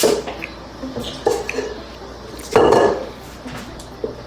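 Spoon knocking and scraping against a bowl while cookie dough is scooped: a few light knocks, then one loud clank about two and a half seconds in.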